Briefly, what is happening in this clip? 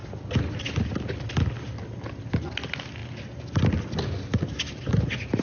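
A basketball being dribbled on a hard outdoor court.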